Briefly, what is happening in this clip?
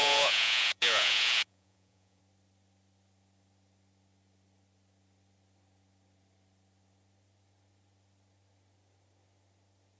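Steady low drone of a Jabiru light aircraft's engine in flight, heard through the headset intercom.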